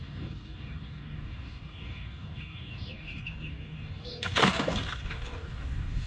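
A sudden loud splash in the water beside the canoe about four and a half seconds in, a hooked fish breaking the surface as it is brought in. Before it, a bird sings a short trill of quick repeated notes over a steady low rumble of wind.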